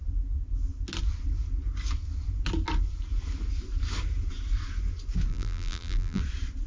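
Irregular crunching and rustling handling sounds, a few sharp crackles among them, over a steady low rumble.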